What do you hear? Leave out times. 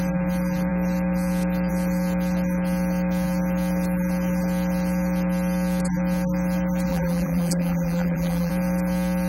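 Steady electrical mains hum: a constant low buzz with several fainter higher tones stacked above it, unchanging throughout.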